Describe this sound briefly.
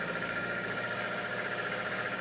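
Toyota Hilux LN106's 2.8-litre four-cylinder diesel idling, its speed nudged up and back down slightly a few times, with a steady high whine throughout.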